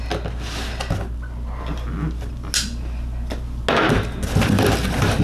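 A knife cutting the packing tape on a cardboard shipping box, heard as faint scraping with one sharp click about two and a half seconds in. From about three and a half seconds in, loud cardboard rustling and scraping as the box flaps are pulled open.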